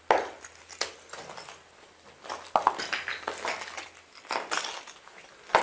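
Footsteps crunching over rubble and broken debris, about six irregularly spaced steps.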